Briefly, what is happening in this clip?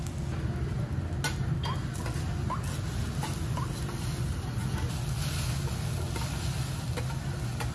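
Fried rice sizzling on a steel teppanyaki griddle, with a few sharp clicks of metal spatulas against the plate.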